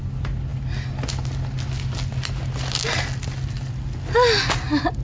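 Bicycle tyres rolling over grass and dry fallen leaves, with irregular crackles and ticks over a low steady hum. A woman's voice sounds briefly near the end.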